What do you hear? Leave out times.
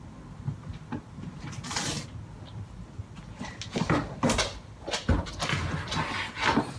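Scattered knocks, scrapes and rustles of a cardboard delivery box being handled and moved, along with bumps from the phone that is filming it.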